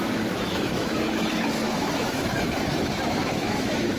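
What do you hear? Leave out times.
Street ambience: the steady noise of road traffic with indistinct voices of people walking by.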